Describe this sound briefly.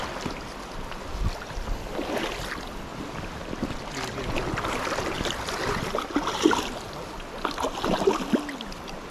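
Shallow creek water running over rocks, with irregular splashing and sloshing surges in the water.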